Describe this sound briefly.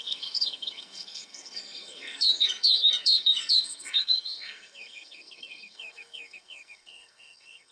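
Small songbirds singing faintly.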